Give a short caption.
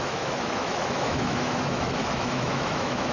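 Thunderstorm with heavy rain and wind making a dense, steady roar.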